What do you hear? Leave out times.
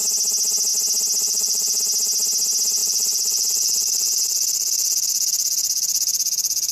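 Large brown cicada (abura-zemi, Graptopsaltria nigrofuscata) singing a loud, high-pitched buzz that is distorted on the recording.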